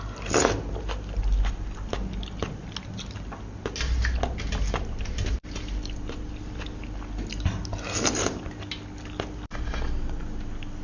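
Close-up eating sounds: a person biting and chewing food with many small wet mouth clicks, and two louder bites or slurps, one about half a second in and one near the end.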